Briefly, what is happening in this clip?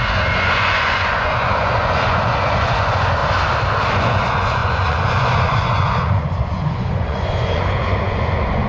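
Ryanair Boeing 737 jet engines at take-off power through the take-off roll and climb-out.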